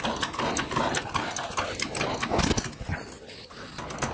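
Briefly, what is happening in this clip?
Hydraulic floor jack being pumped to lift the front of a truck.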